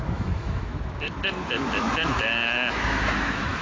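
Outdoor riding noise: wind on the phone's microphone and traffic on the adjacent road, a steady low rumble. A person's voice calls out briefly in the middle.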